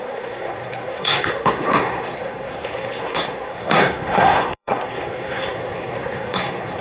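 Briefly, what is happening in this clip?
A spatula scraping and knocking against a metal pressure cooker pot while rice is stirred, over a faint steady hum.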